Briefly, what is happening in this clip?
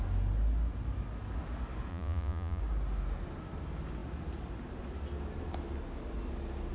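Street ambience of road traffic: a steady low rumble of cars going by.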